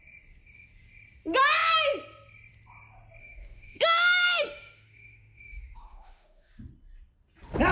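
A woman's voice calling out twice, each a short, loud, high call about two and a half seconds apart, like her "Guys?" calls just before.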